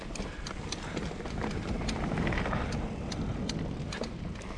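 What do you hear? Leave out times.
Mountain bike rolling down a dirt singletrack strewn with dry leaves: steady tyre noise on dirt and leaves.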